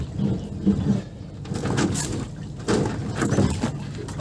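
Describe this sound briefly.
Irregular knocks, rustles and splashes as a fishing net and its long wooden pole are worked up out of the water beside a boat, opening with a heavy thump.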